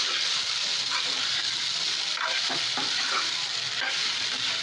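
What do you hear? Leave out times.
Sago pearls with peanuts and potato sizzling steadily in hot oil in a frying pan, as a metal spoon stirs them, scraping and knocking against the pan at irregular moments: sabudana khichdi cooking.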